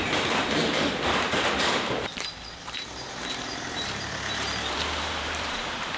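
Footsteps and knocks going down a stairwell. About two seconds in, this gives way to quieter street ambience with a vehicle engine running steadily and a few faint high chirps.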